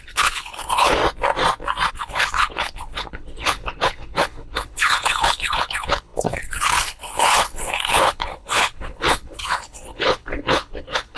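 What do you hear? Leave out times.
Hard ice being bitten and chewed close to the microphone: dense, irregular crunching throughout.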